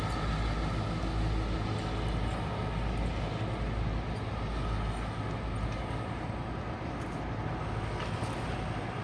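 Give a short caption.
Tugboat's diesel engine running under way, a deep, rapidly pulsing rumble that slowly fades as the tug moves off.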